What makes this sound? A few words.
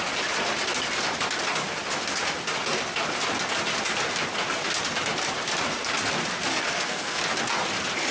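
rain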